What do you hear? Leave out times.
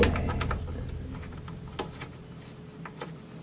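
Light metallic clicks and clinks as T40 Torx bolts are unscrewed by hand from a ZF 8-speed transmission pan and handled.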